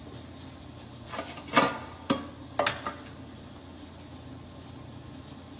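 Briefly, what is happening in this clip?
Salmon sizzling in a frying pan, with a handful of sharp knocks and clinks of a knife and utensils on the counter as cold butter is cut into small cubes.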